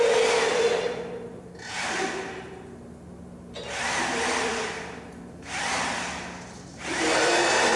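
Motorized sound-installation machine worked in bursts: five rushing, whirring blasts, each a second or two long with short gaps between, over a steady low hum.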